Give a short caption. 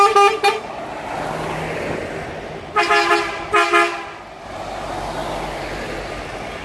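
Truck horns honking in short toots as heavy truck tractor units drive past one after another, with diesel engine and tyre rumble in between.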